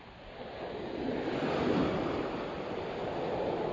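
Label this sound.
ocean waves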